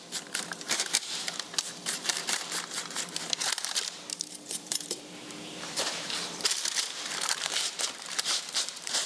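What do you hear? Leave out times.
Coarse salt crust being scraped and wiped off the skin of a roasted pork belly.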